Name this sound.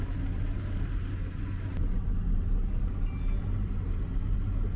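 boat engine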